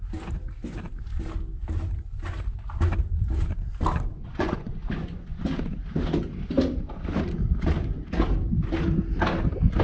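Footsteps walking at a steady pace over rubble and grit on a tunnel floor, about two steps a second, with a low rumble underneath.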